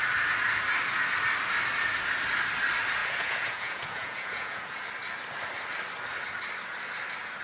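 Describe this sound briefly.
OO gauge model trains running on the layout's track.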